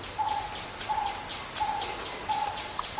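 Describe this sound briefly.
A steady high-pitched insect drone throughout.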